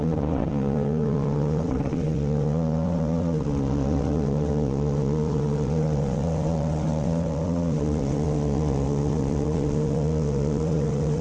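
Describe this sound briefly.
KTM 890 parallel-twin engine of a racing sidecar outfit, recorded onboard, pulling hard.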